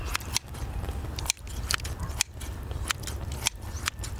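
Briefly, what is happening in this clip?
Metal kitchen scissors and tongs snipping cooked octopus tentacles in a wide iron pan, giving many irregular sharp clicks and clinks of metal, over a steady low rumble.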